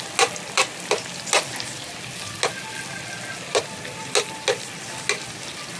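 Chopsticks clicking against a frying pan while sliced beef and onion are stirred in hot oil: about a dozen sharp clicks at irregular intervals, over a faint sizzle.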